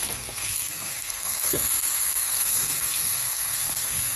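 Sliced onions sizzling as they drop into hot oil in an aluminium pot, a steady hiss with a few light clicks as handfuls land.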